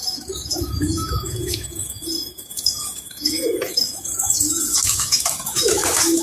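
Several domestic pigeons cooing, short low notes repeating and overlapping.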